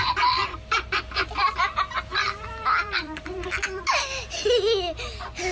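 A cockatoo laughing: a long run of quick, laugh-like calls that bend up and down in pitch, cutting off abruptly near the end.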